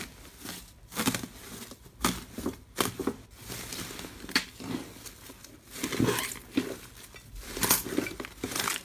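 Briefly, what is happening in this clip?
Hands kneading and squeezing a large mass of slime, making a dense run of clicks and crackling pops.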